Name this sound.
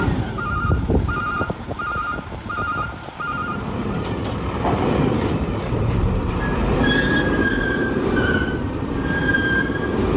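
garbage truck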